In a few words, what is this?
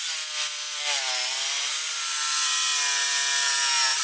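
jigsaw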